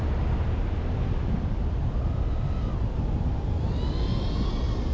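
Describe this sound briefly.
Steady wind noise buffeting the microphone.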